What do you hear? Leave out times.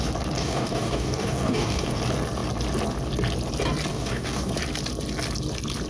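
Pasta and ground meat simmering in liquid in a pan, with a steady bubbling hiss.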